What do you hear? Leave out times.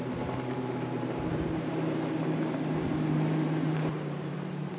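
Outboard motors of bass boats running at full throttle as the boats pass at speed: a steady engine drone whose pitch slides slowly lower as a boat goes by.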